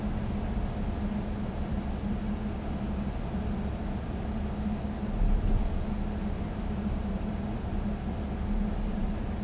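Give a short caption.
Cabin noise of an Audi Q7's 3.0 TDI V6 diesel driving at town speed: a steady engine drone with tyre and road rumble. A few louder bumps come through.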